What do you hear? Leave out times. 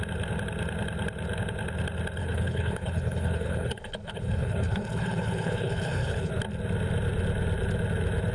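BMW R 1150 GS boxer-twin engine idling steadily.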